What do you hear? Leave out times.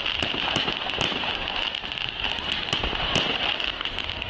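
Fireworks display: a rapid, irregular run of bangs and crackles over a steady high hiss.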